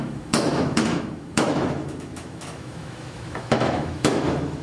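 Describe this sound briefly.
Body hammer striking a car's sheet-metal fender panel to shape it. It starts with a handful of scattered blows.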